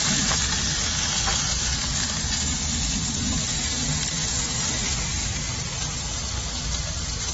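Sea bass fillets and chicken drumsticks sizzling steadily on an open barbecue grill as lemon juice is squeezed over them, with a low steady rumble underneath.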